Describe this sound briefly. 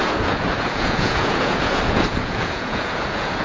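Wind buffeting the microphone of a cyclist riding into a headwind: a steady rushing noise that rises and falls slightly.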